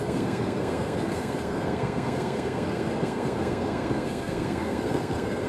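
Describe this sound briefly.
Freight train wagons rolling past close by.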